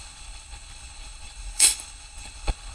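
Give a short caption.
Small scissors snipping craft-feather fibres.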